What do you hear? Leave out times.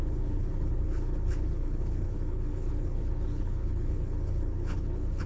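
Fine-tipped marker pen scratching quick short hatching strokes on sketchbook paper, in runs of rapid strokes, over a steady low hum.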